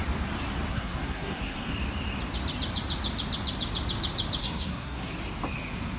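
A bird's trill: a rapid, even run of high notes, about eight a second for a little over two seconds, starting about halfway through. Under it, a faint steady low background rumble.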